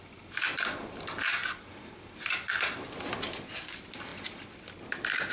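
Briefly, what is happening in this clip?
Walther PPQ M2 pistol's steel slide worked by hand in short press checks, drawn part way back and let go. The result is a run of sharp metallic clicks and brief sliding rasps.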